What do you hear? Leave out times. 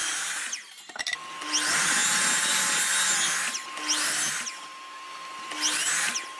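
Electric miter saw cutting wooden boards: about five short cuts in a row, each a loud burst of the spinning blade through the wood.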